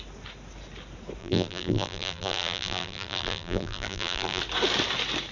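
Plastic snack packet being handled and opened, a dense irregular crinkling that starts about one and a half seconds in and keeps going, with a few soft handling thumps.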